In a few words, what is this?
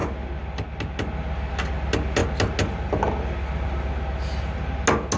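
hammer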